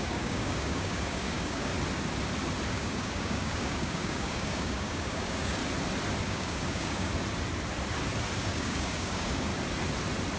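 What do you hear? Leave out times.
Tanaro river in full flood after torrential rain: the torrent of floodwater rushing past in a steady, unbroken roar.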